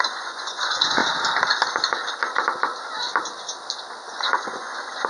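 Budgerigar's beak pecking at its food: a run of sharp, light clicks, close together from about one and a half to three seconds in, then a few scattered ones.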